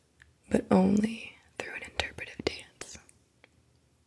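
Soft, close-miked whispered speech, with a briefly voiced stretch about a second in and a few small clicks.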